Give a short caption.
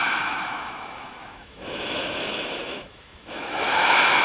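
A woman breathing slowly and deeply, in and out.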